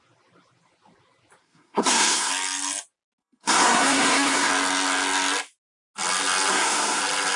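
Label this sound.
power drill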